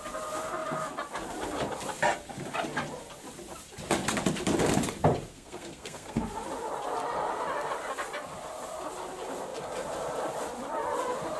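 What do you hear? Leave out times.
Domestic hens clucking and crooning together, with several knocks and scrapes in between.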